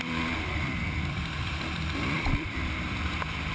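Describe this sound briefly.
Kawasaki KX450F single-cylinder four-stroke motocross engine revving up and down as the bike is ridden hard, with rushing wind noise on the helmet-mounted camera.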